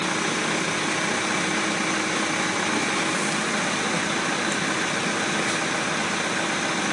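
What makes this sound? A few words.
engine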